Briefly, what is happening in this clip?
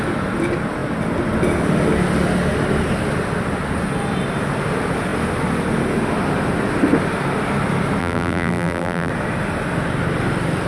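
Large knife chopping into the husk of a young green coconut.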